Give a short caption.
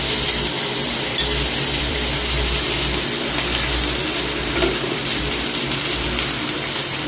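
Quail pieces sizzling steadily as they fry in a pan, with a few light clicks, growing slowly quieter.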